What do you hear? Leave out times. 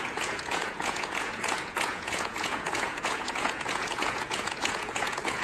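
A crowd applauding: many people clapping in a steady, unbroken round.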